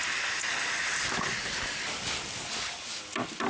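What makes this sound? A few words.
frying food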